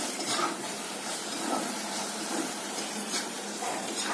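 Orange-peel, tamarind and jaggery pachadi sizzling in a kadai while a metal spoon stirs it, with several short scrapes of the spoon against the pan.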